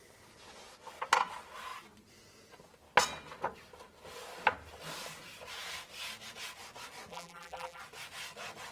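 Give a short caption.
Hands handling, rubbing and smoothing leather over wooden strips on a workbench.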